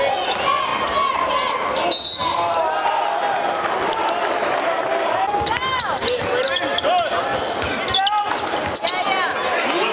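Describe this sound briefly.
Live basketball game sound: a basketball dribbled and bouncing on a hardwood court, with short squeaks from sneakers and a crowd's voices and shouts.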